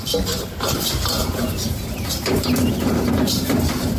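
Light, scattered clicks and scrapes of a grill's regulator coupling being threaded by hand onto a propane tank's valve.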